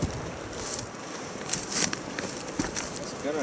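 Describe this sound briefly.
Footsteps crunching through dry grass and brush, with irregular snaps and cracks of twigs underfoot.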